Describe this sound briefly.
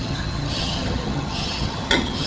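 Single-wire forming and binding machine running: a steady motor hum with a faint high whine, broken by irregular sharp metallic clacks, some in quick clusters.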